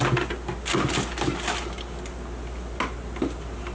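A cardboard box and papers being handled: light rustling and a few sharp knocks and taps, the loudest about a second in and two shorter ones close together around three seconds.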